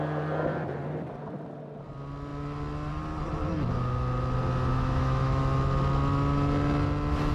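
Benelli Leoncino 500's parallel-twin engine running under way, with a quick rise in pitch at the start. Its note climbs slowly as it accelerates, drops about three and a half seconds in, then climbs again and falls off near the end.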